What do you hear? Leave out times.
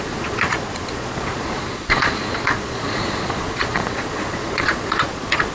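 Computer keyboard typing, faint.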